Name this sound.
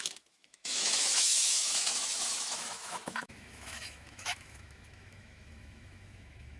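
car tyre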